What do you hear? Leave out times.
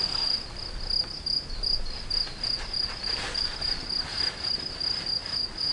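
Crickets trilling steadily at a high pitch throughout.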